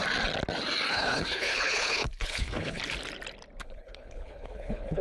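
Water rushing and splashing as a rider shoots off the end of a water slide into the pool. About two seconds in the sound turns muffled as the waterproof action camera goes underwater, and a burst of splashing comes near the end as it breaks the surface again.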